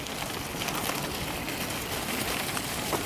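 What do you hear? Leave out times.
Alstom Citadis tram rolling slowly toward the listener on its rails, heard as a steady crackling noise with scattered clicks and a low rumble that grows a little louder as it nears.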